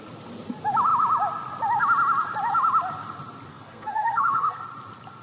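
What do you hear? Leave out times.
Common loons calling.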